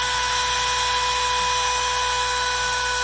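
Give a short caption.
Makita trim router spindle on a CNC router gantry running at speed: a steady high-pitched whine over a hiss.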